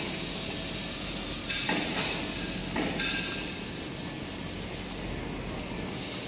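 Toilet-paper converting machinery running: a steady mechanical rumble with a brief clattering knock now and then.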